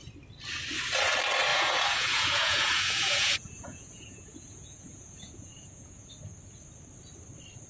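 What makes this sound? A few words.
insect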